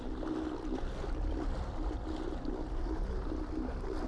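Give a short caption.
Small fishing boat's outboard motor running steadily under way across the lake, a wavering hum over wind and water noise.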